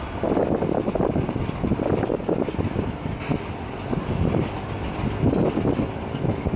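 A rake of BCNA covered goods wagons rolling past close by, the wheels clattering over the rail joints in clusters of knocks about once a second over a steady rumble.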